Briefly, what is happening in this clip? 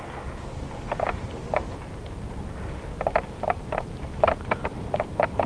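Bicycle ride noise.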